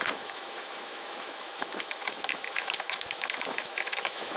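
Light metallic clicks and rattles of a steel bar clamp being slid into place and tightened onto a glued plywood seat repair: one click near the start, then a quick run of clicks through the second half.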